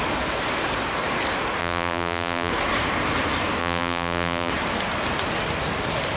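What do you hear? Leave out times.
Steady noise of a moving vehicle, an even rumble and rush with no clear events.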